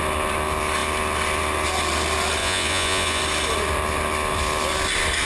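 A steady low mechanical hum with a faint constant tone over it, and a few sharp knocks near the end.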